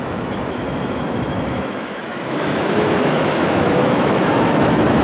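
Busy city street traffic: double-decker buses and cars running close by, a steady rumble and hiss that grows louder about two and a half seconds in.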